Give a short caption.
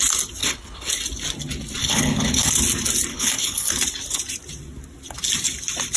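Congo African grey parrot tearing and crunching the layered cardboard pieces of a hanging chew toy with its beak: irregular crackling tears and sharp snaps, with a couple of brief pauses.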